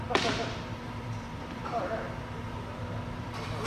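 Two sharp cracks of a single stick in use, one just after the start and one near the end, each ringing briefly in the hall.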